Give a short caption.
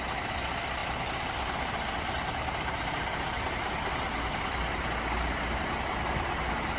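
Diesel intercity coach engines idling close by, a steady low rumble.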